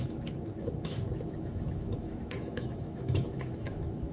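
Silicone spatula scraping soft bread dough off the sides of a stainless steel mixing bowl: faint, with a handful of brief scrapes and light taps.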